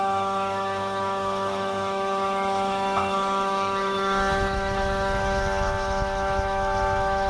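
Steady whine of the 3018 CNC router's 500 W spindle while its end mill cuts a slot in wood. A low rumble joins the whine about halfway through.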